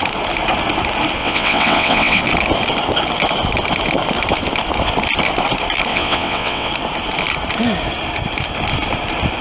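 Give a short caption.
Dog sled running over packed snow: a steady hiss and rattle from the runners and sled frame, with a few knocks as it bumps along.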